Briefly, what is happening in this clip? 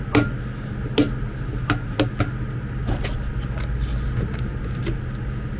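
Hand-handling of an electric kettle's plastic handle as its parts are pressed and fitted together: scattered sharp plastic clicks and rubbing, the loudest a pair of clicks early on, over a steady low hum and a low handling rumble that swells and fades.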